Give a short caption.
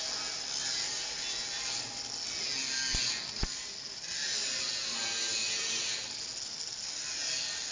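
Arc welding on a steel pipe: a steady, loud sizzling hiss with irregular crackle and scattered sharp pops as the arc burns and throws sparks.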